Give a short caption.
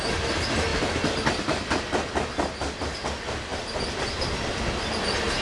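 Loaded coal hopper cars rolling past: a steady rumble of steel wheels on rail with rapid, continuous clicking as the wheels cross the rail joints.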